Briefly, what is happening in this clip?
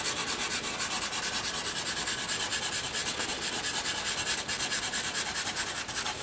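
Charcoal pencil scratching across paper in back-and-forth shading strokes.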